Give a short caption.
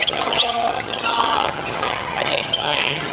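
Badminton play in a large sports hall: rackets strike shuttlecocks again and again with sharp clicks, from this court and neighbouring ones, mixed with players' voices and hall chatter that echo in the room.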